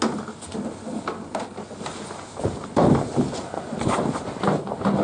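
Bare footsteps and soft knocks on a floor mat, with one loud thump about three seconds in.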